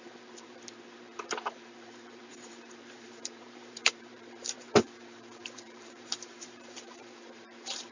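Plastic wrapping crinkling and rustling as hands unwrap a small bottle, in scattered crinkles and clicks with one sharper click about halfway. A steady low hum runs underneath.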